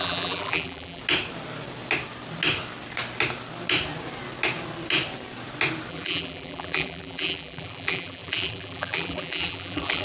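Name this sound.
ceiling fan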